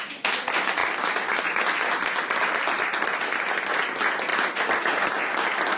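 Audience applause: a room full of people clapping, breaking out suddenly and going on steadily.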